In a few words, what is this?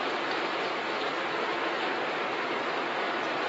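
ambient noise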